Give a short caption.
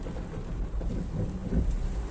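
Heavy rain beating on the roof and windshield of a moving car, heard from inside the cabin, over a low steady rumble.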